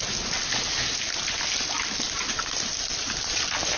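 A dog's paws crunching through snow, a scatter of soft crunches and small clicks.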